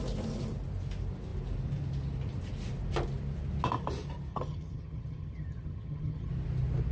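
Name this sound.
dishes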